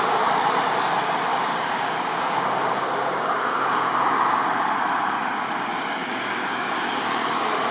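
Steady rushing background noise, swelling a little at the start and again around the middle, without any distinct calls or knocks.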